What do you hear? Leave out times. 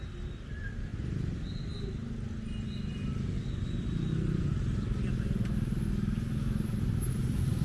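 Busy street traffic: motorcycle and car engines running as they crawl past close by, making a steady low rumble. Brief high-pitched tones come now and then.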